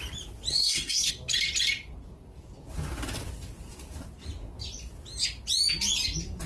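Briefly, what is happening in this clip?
Small wild birds chirping and calling.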